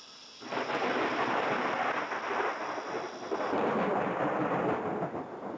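Thunder breaking suddenly about half a second in and rolling on loudly, with a second surge in the middle before it begins to fade. Crickets trill steadily under it and fall silent partway through the thunder.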